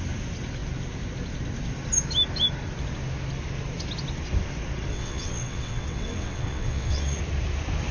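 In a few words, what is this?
songbird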